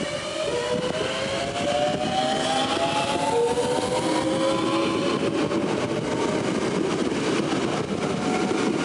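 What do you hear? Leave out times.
Southeastern Class 465 and Class 466 Networker electric multiple units pulling away, their traction motors whining in several tones that climb steadily in pitch as the train accelerates.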